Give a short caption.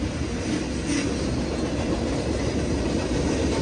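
Freight train cars rolling past close by.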